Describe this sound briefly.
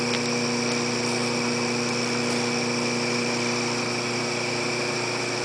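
Crickets chirping steadily in a continuous night chorus, over a steady low hum.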